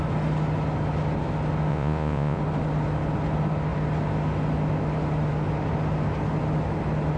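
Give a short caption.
Diesel engines of sugarbeet harvest machinery, a tracked John Deere tractor and beet trucks, running steadily with mechanical noise.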